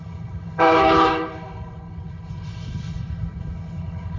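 Diesel locomotive's multi-chime air horn sounding one blast about a second in, lasting under a second, for the grade crossing ahead, over the steady low rumble of the approaching locomotive.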